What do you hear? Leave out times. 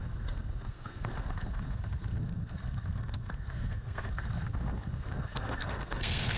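Sled sliding fast downhill over snow, heard as heavy wind buffeting and rumbling on the camera's microphone.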